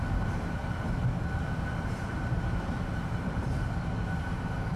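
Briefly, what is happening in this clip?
Interior running noise of an RA2 diesel railbus travelling at speed: a steady low rumble of engine and wheels on the rails, with a steady high whine held throughout.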